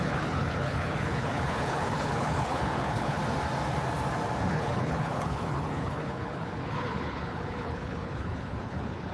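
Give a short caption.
City street traffic on wet pavement.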